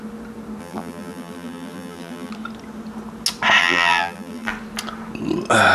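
Mouth sounds of a man drinking from a bottle during a meal: quiet at first, then two loud breathy exhales, about three and a half and five and a half seconds in. A steady low hum runs underneath.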